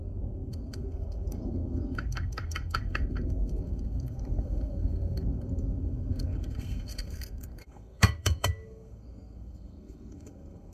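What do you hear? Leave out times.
Scattered light clinks and taps of kitchen utensils and a glass mixing bowl.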